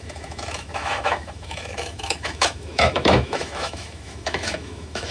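Scissors cutting through thin cardstock in a few short snips, the loudest about halfway through, trimming away a score line.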